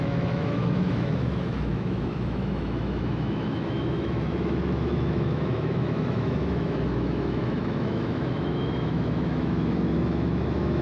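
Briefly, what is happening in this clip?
Inside a 2007 MAN Lion's Classic CNG city bus under way: the MAN E2876 gas engine and Voith DIWA automatic gearbox running, with a high whine gliding up and down from a noisy rear differential.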